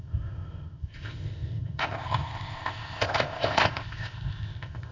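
Scattered light clicks and knocks from handling the opened Philips DCC 600 cassette deck and its plastic tape mechanism, over a low steady hum.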